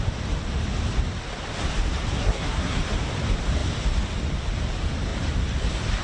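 Wind buffeting the microphone over the sound of open sea: a steady low rush that swells and dips unevenly.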